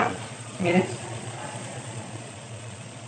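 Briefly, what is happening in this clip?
Onions and tomatoes frying in oil in an aluminium pot, a faint steady sizzle under a low steady hum.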